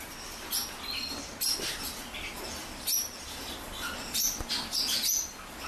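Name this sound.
fieldfare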